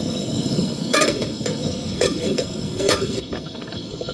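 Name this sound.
camping stove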